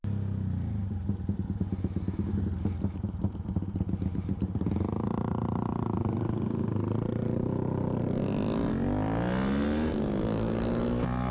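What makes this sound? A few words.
motorcycle engine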